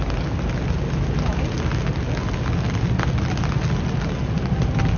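Distant low rumble of three military helicopters passing over in formation.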